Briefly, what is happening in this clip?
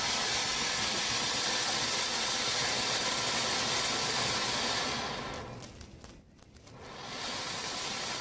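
Anar (flowerpot fountain firework) spraying sparks with a loud, steady hiss.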